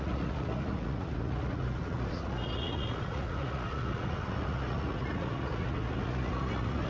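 Motorbike riding through city traffic: a steady low rumble of engine, road and wind. There is a faint short high beep a little over two seconds in and a short loud thump near the end.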